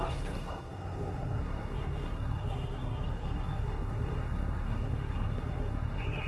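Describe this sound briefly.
Kawasaki Z1000SX inline-four running steadily in slow city traffic, heard from on the bike.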